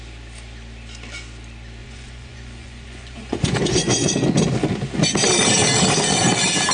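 A low steady background hum. Then, a little under three and a half seconds in, a sudden loud commotion as an African elephant lunges at an outdoor dining table: close jostling and rustling as the camera is knocked about amid the scramble.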